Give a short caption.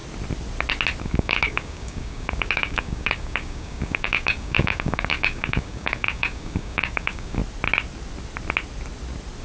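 Long fingernails tapping and clicking on a bone animal jaw and its teeth.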